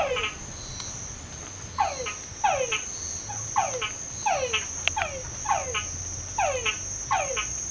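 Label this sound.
frog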